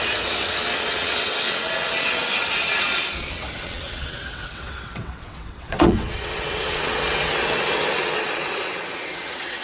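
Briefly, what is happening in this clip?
Circular saw cutting a strip off the edge of a pine dresser top.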